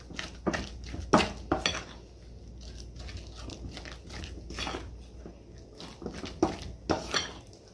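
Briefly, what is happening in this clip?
Plantain puff-puff batter being mixed in a glass bowl: irregular knocks, taps and scrapes against the glass, with soft sounds of the wet dough being worked.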